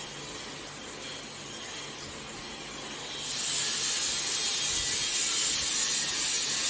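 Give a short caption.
Lathe running with a rusty iron gearbox housing spinning on its faceplate, its motor humming.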